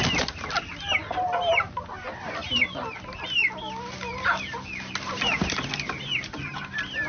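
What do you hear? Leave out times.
Many chickens clucking all through.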